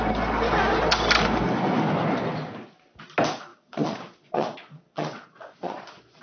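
A loud, dense din that fades out about three seconds in. It is followed by a string of footsteps, about two a second.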